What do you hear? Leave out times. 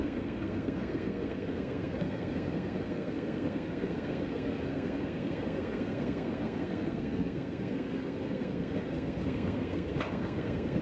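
Freight locomotive's multi-note air horn sounds three blasts for a grade crossing, the last one the longest.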